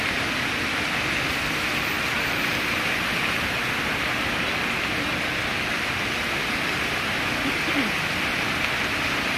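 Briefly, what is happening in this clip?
Bellagio fountain water jets spraying and the water falling back onto the lake: a steady hiss of spray.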